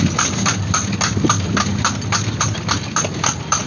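Horse's hooves clip-clopping on a paved road as it pulls a kalesa, a horse-drawn carriage: an even beat of about four to five hoofbeats a second.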